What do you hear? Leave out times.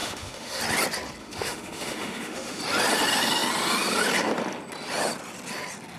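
Losi LMT radio-controlled monster truck on 2S power driving hard on dirt: its brushless electric motor and drivetrain whine, rising and falling as the throttle is worked, over tyres scrabbling on dirt. Several sharp knocks come from landings and the truck hitting the ground.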